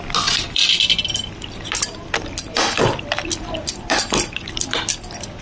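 A steel spoon stirring a wet chaat of boiled peas, onion and cucumber, clinking irregularly against the bowl many times.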